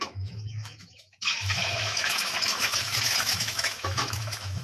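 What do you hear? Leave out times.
Eggs cracked into hot mustard oil in a brass kadhai, sizzling.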